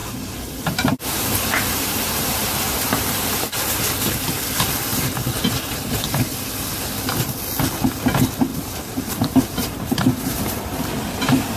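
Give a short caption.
Sweet potato stems sizzling in doenjang sauce in a stainless steel pan as they are stir-fried, tossed with wooden chopsticks and a spatula that click and scrape against the pan many times.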